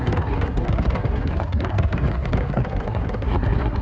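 Steady road and wind noise from a car driving across a highway bridge, with wind rumbling on the microphone.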